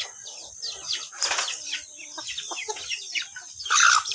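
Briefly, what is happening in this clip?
A flock of chickens clucking as they feed.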